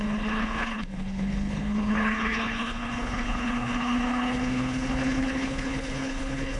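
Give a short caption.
Sport motorcycle engine heard from the bike itself on a racetrack, over steady wind and road noise.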